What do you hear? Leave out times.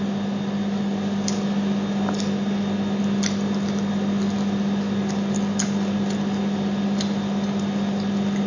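Close-up eating sounds: wet chewing, lip-smacking and finger-licking while eating sticky glazed chicken by hand, heard as scattered small clicks and smacks over a steady low hum.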